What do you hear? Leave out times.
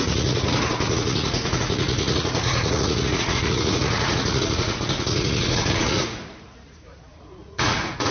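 Fireworks: a fan of gold-tailed comets launching from a multi-shot barrage with a continuous rushing roar.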